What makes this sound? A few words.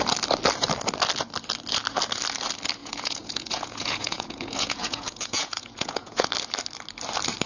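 foil wrapper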